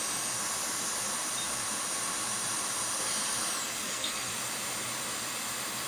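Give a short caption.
Hot air rework station blowing on a burnt capacitor on a MacBook logic board to heat it for removal.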